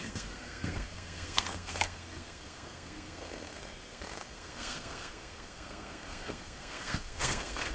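Rustling and light knocks of items being handled and moved about on a cluttered table, coming in irregular bursts, the loudest rustle near the end.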